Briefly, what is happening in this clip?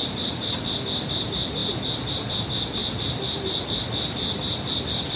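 Crickets chirping steadily in a high, evenly pulsed trill.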